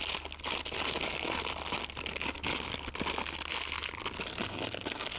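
Thin plastic packaging crinkling and rustling in irregular small crackles as a bagged part is handled and unwrapped.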